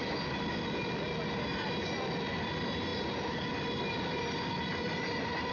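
Freight train's covered hopper cars rolling past close by: a steady, loud rumble of steel wheels on rail, with steady high ringing tones from the wheels over it.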